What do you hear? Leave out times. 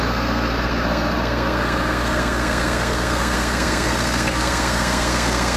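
Kubota KX161 mini excavator's four-cylinder diesel engine running steadily, heard close up in the open engine bay. The owner hears loose compression in its sound and suspects overheating and a compression problem.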